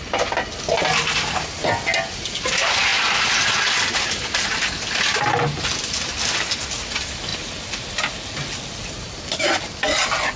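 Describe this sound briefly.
Food sizzling in a frying pan while being stirred, a utensil scraping against the pan in repeated strokes.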